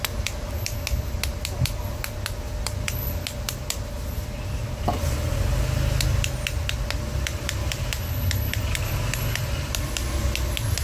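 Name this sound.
fruit handling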